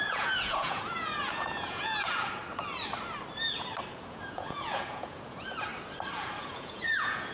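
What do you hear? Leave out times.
A herd of elk cows and calves chirping and mewing to one another.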